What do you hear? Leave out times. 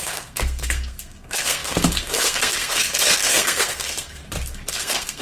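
Cellophane-wrapped trading card packs (Panini Prizm cello packs) being torn open and crinkled by hand, in irregular rustling bursts, with occasional dull knocks.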